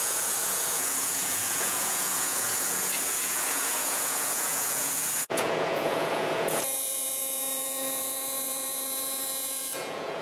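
A steady hiss of workshop noise for about six seconds. Then, after a cut, a steady electric buzz of a TIG welding arc on aluminium lasts about three seconds, starting about six and a half seconds in.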